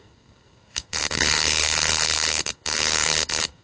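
Battery-powered dual-output 12 kV gas hob igniter firing a rapid train of sparks with both channels switched on, heard as a loud crackling buzz. It also sparks where the control wires are held on by hand. It starts with a click about a second in, breaks off briefly near three seconds, and stops just before the end.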